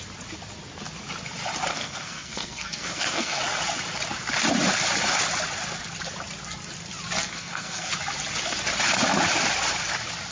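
Macaques dropping from overhanging branches into a river: three loud splashes, about three, four and nine seconds in, with water sloshing and churning between them as the monkeys swim.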